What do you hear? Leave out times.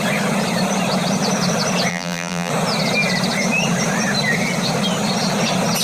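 Cockatiels chirping in short, scattered chirps and squeaks, over a steady low hum.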